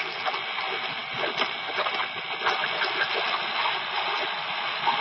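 Shortwave static hiss with scattered crackles from a County Comm GP-5DSP portable radio's speaker, tuned to WWV on 10 MHz with the volume turned up. The outdoor antenna's coax is held directly against its telescopic whip, bypassing the unshielded lead that had let in the computer's interference.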